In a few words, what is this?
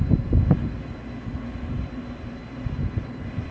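wind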